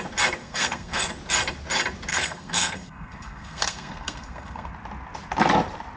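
Hand ratchet clicking in a steady rhythm, about three strokes a second, while undoing the mounting fasteners of a car's transmission cooler. It stops about two and a half seconds in, and a few knocks follow as the cooler is worked loose, the loudest about five and a half seconds in.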